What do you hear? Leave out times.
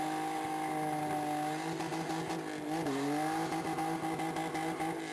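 BMW E30 doing a burnout: the engine is held at high revs while the spinning rear tyres squeal. The revs dip and climb back several times.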